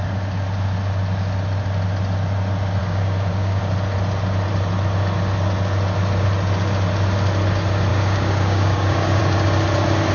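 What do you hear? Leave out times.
Case International 7110 Magnum tractor's 8.3-litre six-cylinder diesel running steadily under load as it pulls a corn planter through the field.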